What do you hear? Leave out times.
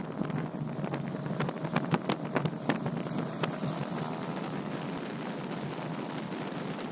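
Piper PA-32 single-engine propeller plane on its takeoff roll: engine and propeller at full power with wind rushing over an exterior-mounted camera.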